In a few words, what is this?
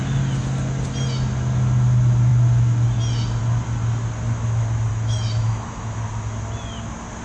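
animal call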